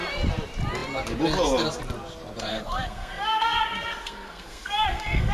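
Distant shouts of players calling out across a football pitch: a few short, pitched calls, the clearest in the second half.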